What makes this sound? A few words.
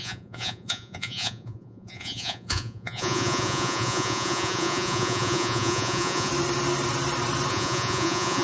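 stand mixer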